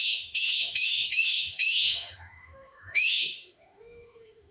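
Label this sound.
lovebird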